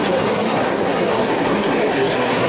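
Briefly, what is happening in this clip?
Freight train of tank cars, covered hoppers and boxcars rolling steadily past close by: loud, continuous noise of steel wheels running on the rails.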